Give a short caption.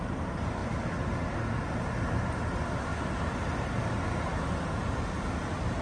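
City street traffic: a steady low rumble of passing cars and other vehicles, with no single event standing out.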